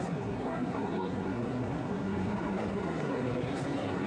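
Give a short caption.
Engine and road noise of a moving vehicle heard from inside its cab: a steady, loud low drone while driving on a wet highway, with voices chattering faintly underneath.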